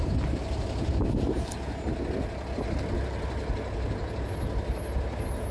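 Converted heavy truck's engine running with a steady low rumble while the truck manoeuvres, with one short knock about half a second in.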